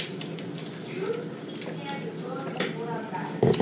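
Small handling clicks at a table, then a single sharp knock near the end as a plastic juice bottle is set back down on the tabletop. Faint murmured voices run underneath.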